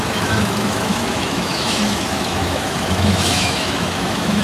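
Portable generator running with a steady low hum, joined by brief hissing rustles about two seconds in and again a little past three seconds.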